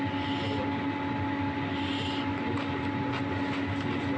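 Steady mechanical hum with a few fixed tones, like a fan or household appliance running, with a few faint light clicks in the second half.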